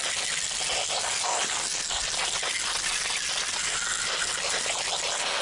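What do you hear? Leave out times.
Garden hose spraying a jet of water over freshly dug potatoes in a wire-mesh harvest basket, rinsing off the soil.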